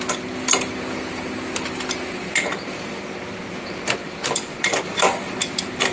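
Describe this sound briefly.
Wrench and steel bar clinking against the primary sprocket and clutch of a JAWA motorcycle engine as the sprocket nut is tightened: irregular sharp metal clinks over a steady low hum.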